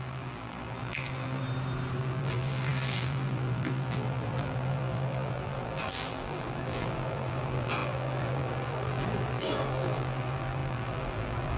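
Elevator car running with a steady low hum, broken by a sharp click about a second in and a few brief rattles and knocks, the strongest near the end.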